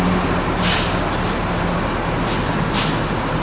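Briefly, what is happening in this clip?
Car engine running inside an enclosed car wash garage over a steady mechanical background noise, with short hissing bursts now and then.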